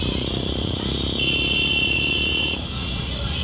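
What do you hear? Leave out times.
A procession of many motorcycles riding past at once, their engines running together in a dense rumble, with the pitch of some rising and falling as riders change speed.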